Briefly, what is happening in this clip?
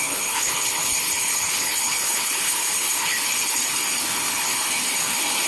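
Band sawmill running steadily with a high whine of several tones.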